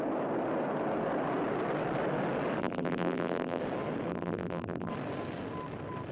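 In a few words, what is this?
rocket launch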